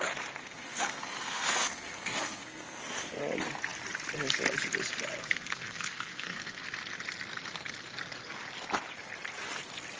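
Water trickling out of a bell siphon's PVC outlet into a four-inch corrugated drain pipe as an aquaponic grow bed drains. The flow is a steady splashing, with a few short knocks over it.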